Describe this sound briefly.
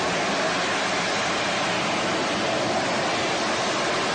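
AV-8B Harrier's Rolls-Royce Pegasus turbofan at hover power during a vertical landing: a loud, steady rushing jet noise that holds level throughout.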